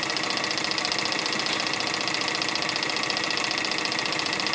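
Model Stirling hot-air engine, home-made in 1964, running fast and fully warmed up: a steady, rapid, even ticking.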